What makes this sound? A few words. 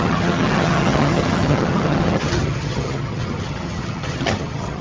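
street traffic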